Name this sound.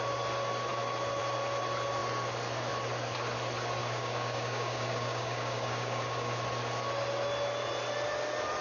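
potter's wheel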